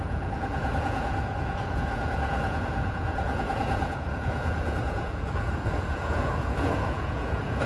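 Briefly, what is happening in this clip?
JR 205 series (600 subseries) electric commuter train running at speed, heard from the front of the train: steady rolling rumble with wheel-on-rail clatter and a steady high whine.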